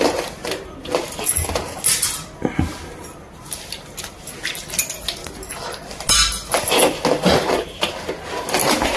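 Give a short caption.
Hands mixing malpua batter of flour, grated coconut and jaggery in a stainless steel bowl: rubbing and squishing of the mix, with metal bangles clinking against the steel.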